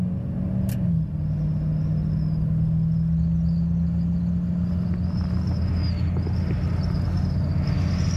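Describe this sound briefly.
Inside the cab of a 1987 Chevrolet C20 pickup on the move: engine drone with wind and road noise, the wind noise from a very windy day.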